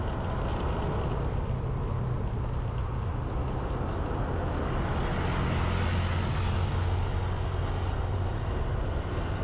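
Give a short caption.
Steady road and engine noise of a vehicle driving through city traffic.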